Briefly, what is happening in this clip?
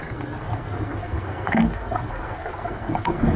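Scuba diver breathing through a regulator underwater.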